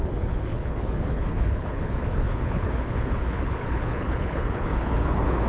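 Steady low rumble of wind on the microphone over the background noise of a city.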